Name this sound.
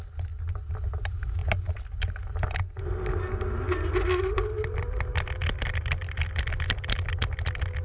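electric scooter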